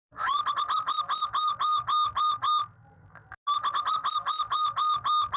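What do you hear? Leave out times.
Zebra dove (perkutut) singing.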